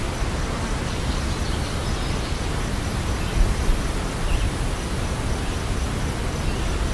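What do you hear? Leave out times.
Outdoor field ambience: a steady rush of wind noise with a few short bird chirps scattered through it, and a faint, high, pulsing insect trill.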